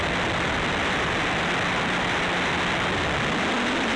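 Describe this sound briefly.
RC model airplane's motor and propeller, heard from on board: a steady loud drone under heavy wind rush over the microphone, its pitch stepping up and down a few times.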